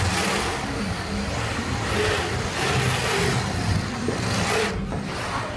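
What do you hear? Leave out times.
Radio-controlled drift car's electric motor whirring and its tyres scrubbing across the carpet track.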